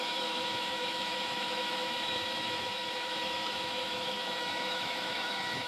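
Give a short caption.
Electric air blower of an Air-Dock inflatable boat lift running steadily, a constant whine over a rushing hiss, as it pumps air into the lift's airbags to raise the boat out of the water.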